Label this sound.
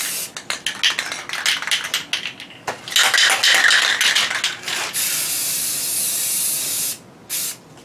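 spray can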